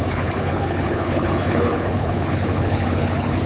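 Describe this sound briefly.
Steady low drone of heavy ship machinery running during the coal unloading, with no sudden events.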